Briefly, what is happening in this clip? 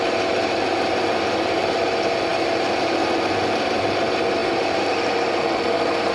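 Bernardo P 600 G metal lathe running while a parting-off blade in a rear toolpost cuts into a spinning stainless steel bar: a steady machining noise with the motor's hum and a few constant whining tones. The cut runs fast and quiet, without squealing or chatter.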